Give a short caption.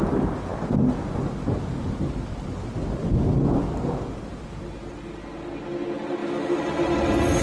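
Thunderstorm with rain: low rumbles build from near silence.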